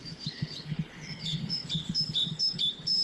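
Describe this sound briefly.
Three bird recordings in turn.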